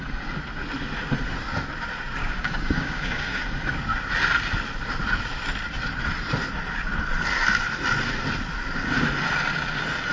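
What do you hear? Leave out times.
An ice canoe under way on the river: steady noise of wind and water, with a few short knocks.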